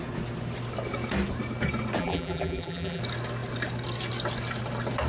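Milk poured from a plastic gallon jug into a cup, with sharp knocks about a second in and near the end as the cup and jug are handled on the counter.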